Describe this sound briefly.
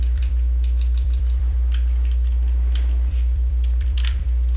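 Computer keyboard keys clicking now and then, a few strokes at a time, over a steady low electrical hum that is the loudest thing throughout.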